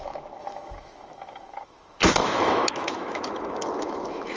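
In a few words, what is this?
rifle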